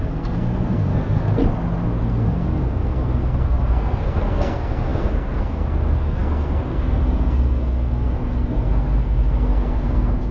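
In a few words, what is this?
cycling noise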